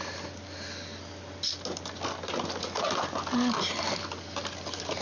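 Hands handling a doll and its plastic packaging: light rustling and fumbling, with one sharp click about one and a half seconds in.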